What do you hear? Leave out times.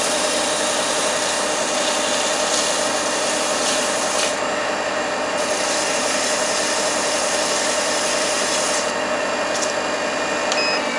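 Abrasive paper held against a small wooden yoyo half spinning in the chuck of a Record Power Coronet Herald wood lathe, sanding it smooth between grits.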